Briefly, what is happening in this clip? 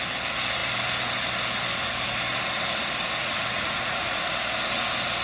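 Case IH 2166 Axial Flow combine harvester running steadily under load while cutting and threshing soybeans, a constant engine and machinery drone.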